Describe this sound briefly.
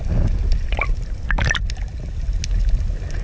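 Underwater sound through a GoPro's waterproof housing while snorkeling: a muffled, rumbling wash of water with scattered clicks and knocks.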